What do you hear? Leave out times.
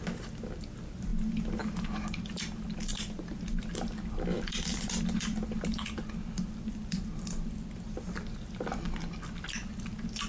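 Close-up chewing and small wet clicks and crackles of someone eating boiled Dungeness crab meat picked from the shell, over a low steady hum.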